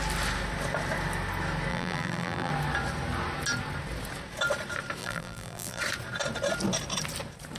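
Hands squeezing and mixing a sticky boondi laddu mixture in a metal bowl, with scattered light metallic clinks against the bowl that come more often in the second half. A low steady hum sits underneath in the first half.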